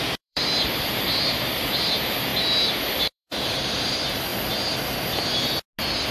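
Steady rushing of a mountain stream, with faint high chirping calls repeating about twice a second over it. The sound cuts out completely for a moment three times.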